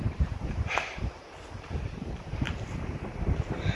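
Wind buffeting the microphone in uneven gusts, a low rumble that rises and falls, with a few brief scuffs or knocks.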